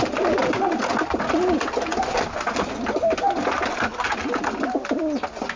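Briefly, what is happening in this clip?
Several gulerat (collared) pigeons cooing over and over, their calls overlapping, with scattered light clicks.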